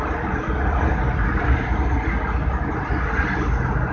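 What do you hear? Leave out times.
Car driving along a paved road: steady engine and tyre rumble.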